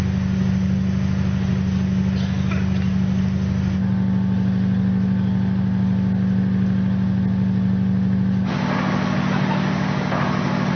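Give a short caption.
Steady low drone of ship engines or generators on moored warships, its pitch and level shifting abruptly at each change of shot.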